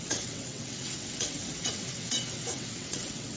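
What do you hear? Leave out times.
Spatula clinking and scraping against a metal kadhai as a frying mixture of sukat and raw mango pieces is stirred.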